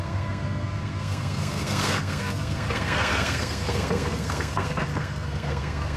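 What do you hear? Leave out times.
Cat 304E2 mini excavator's diesel engine running under hydraulic load while it digs, its note shifting a few times as the load changes. Over it come repeated scraping and crunching as the steel bucket bites into gravel and soil.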